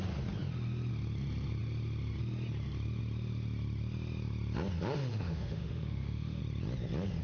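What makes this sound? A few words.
motorcycle engine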